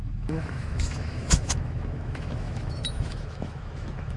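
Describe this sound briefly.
Pickup truck engine idling steadily, with scattered knocks and clicks over it.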